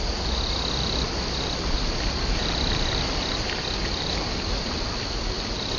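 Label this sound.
animal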